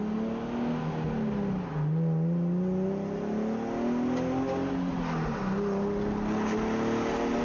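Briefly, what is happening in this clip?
Nissan 370Z's 3.7-litre V6 engine heard from the car.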